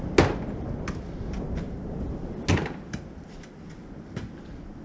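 A thrown ball knocking against a child's plastic basketball hoop and bouncing: two sharp knocks, about half a second in and near the middle, with lighter clicks and taps between and after.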